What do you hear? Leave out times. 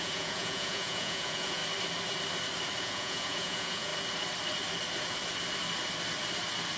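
Large sawmill band saw running steadily while banyan wood is fed through it: a constant high whine over a dense hiss, without pause.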